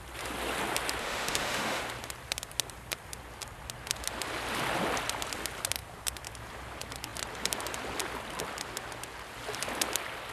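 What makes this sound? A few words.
sea waves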